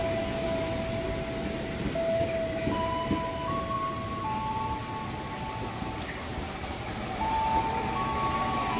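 KRL Commuter Line electric train running past alongside the platform: a steady rumble of wheels on the rails. Over it are high steady tones that step from one pitch to another every second or two.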